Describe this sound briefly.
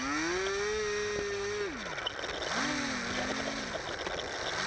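HobbyZone Firebird Delta Ray's electric motor and propeller, heard up close, throttled up and down in a string of short rising-and-falling whines as the model plane taxis on concrete.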